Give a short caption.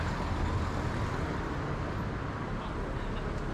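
City street traffic: a steady wash of road noise from passing cars, with people talking faintly in the background.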